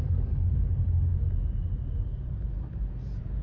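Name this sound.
vehicle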